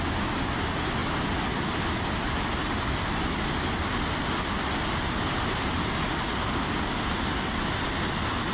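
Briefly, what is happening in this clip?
Waterfall rushing steadily as white water pours over boulders into a pool.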